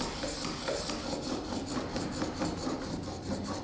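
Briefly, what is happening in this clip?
Block plane blade held in a honing guide, rubbed back and forth on a wet 400-grit Japanese whetstone.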